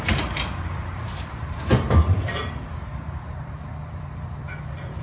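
Metal knocks and clicks from beef ribs being laid on a barrel smoker's cooking grate, with a louder clunk about two seconds in.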